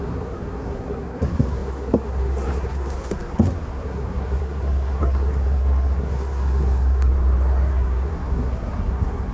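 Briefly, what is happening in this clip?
A colony of Sicilian honeybees (Sicula) in an opened hive, humming with a restless, howling roar. The beekeeper takes this sound as a sign that the colony is queenless.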